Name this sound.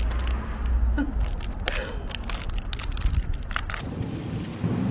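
plastic bag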